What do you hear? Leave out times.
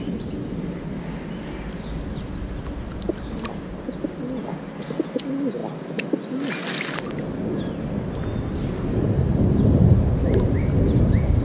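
City park birds chirping all through.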